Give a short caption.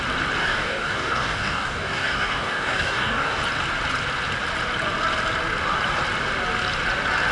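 Swimming pool water lapping and splashing in a steady hiss, with faint splashes from a swimmer's front crawl strokes.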